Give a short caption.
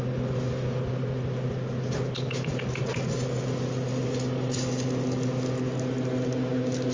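Steady low background hum.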